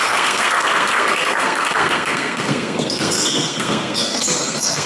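Basketball game in a gym hall: sneakers squeak sharply on the court floor and the ball bounces, over a general din of crowd noise that is loudest in the first two seconds.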